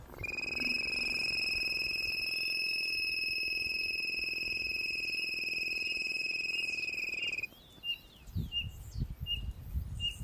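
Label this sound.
bird caller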